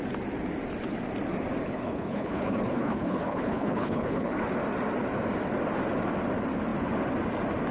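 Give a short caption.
Steady deep roar of an erupting volcano.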